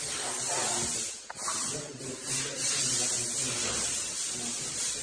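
Loud, steady hiss of spray or escaping air, breaking off briefly a couple of times.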